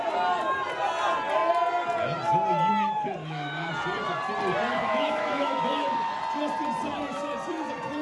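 Live wrestling crowd shouting and yelling, many voices overlapping at once.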